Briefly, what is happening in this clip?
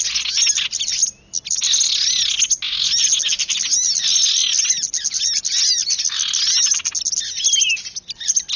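Bird-lure recording for small wild birds: a loud, dense chorus of rapid high chirps and twitters from many small birds calling over one another, with a few brief gaps.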